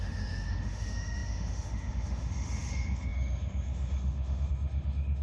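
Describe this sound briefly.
Korail diesel locomotive hauling a train of oil tank wagons: its engine's deep rumble grows steadily louder as it comes closer.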